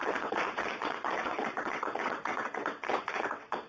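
Audience applauding, dense hand-clapping that dies away just before the end.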